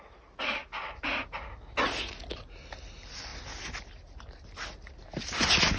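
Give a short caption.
A dog sniffing and snuffling with its nose in the snow.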